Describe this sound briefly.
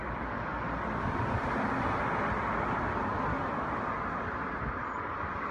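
Steady road traffic noise.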